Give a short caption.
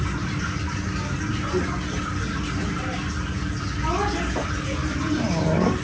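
Steady low room hum with a faint constant tone.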